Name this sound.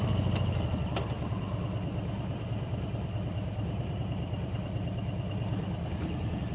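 motorcycle engine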